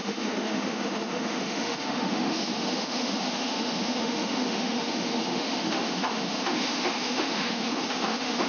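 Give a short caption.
Chopped onion and vegetables sizzling in hot oil in a shallow pan over a gas burner. A spatula scrapes and knocks against the pan as the food is stirred.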